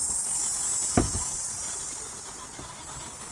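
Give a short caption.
Carpet adhesive being spread over a plywood panel with a small spreader: a faint, soft smearing hiss that swells and fades, with three light taps.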